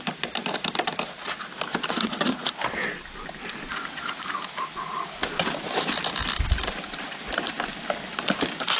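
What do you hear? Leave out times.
Hands working at vinyl soffit and siding trim to fit a camera mount: an irregular run of small clicks, taps and scrapes.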